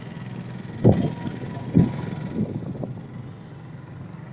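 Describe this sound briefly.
Steady low engine hum heard from a moving vehicle.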